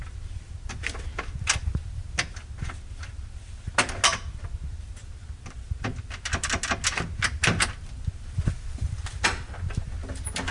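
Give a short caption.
Metal lever door handle and latch being worked as a door is opened and closed, giving scattered sharp clicks and knocks.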